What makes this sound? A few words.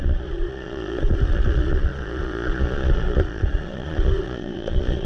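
motorcycle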